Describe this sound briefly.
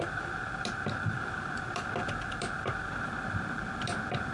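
Keys of an Elektronika MK-161 programmable calculator being pressed one at a time, entering a line of eForth code.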